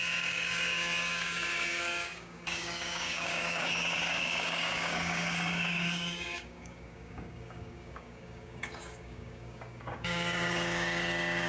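Jointer-planer with a helical cutterhead running and cutting a board, a loud dense cutting noise over a steady motor hum. It goes quieter, with a few light clicks, for a few seconds past the middle, then cuts loudly again about ten and a half seconds in.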